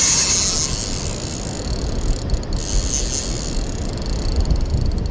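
Wind rumbling over the microphone, growing stronger about four and a half seconds in, with a faint high hiss above it.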